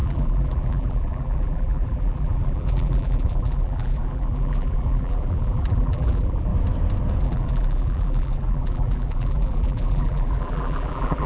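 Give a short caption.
Car driving slowly on a dirt road, heard inside the cabin: a steady low rumble of tyres and engine.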